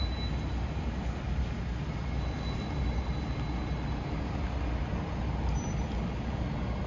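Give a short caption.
Steady city street traffic on a rainy day: a continuous low rumble of passing engines with an even hiss over it, no single event standing out.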